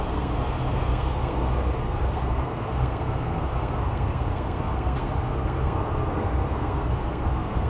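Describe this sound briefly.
Steady low rumbling background noise with no distinct events, heaviest in the low end.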